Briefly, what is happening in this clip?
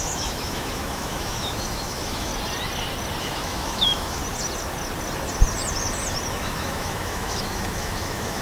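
Outdoor natural ambience: a steady high insect trill runs throughout.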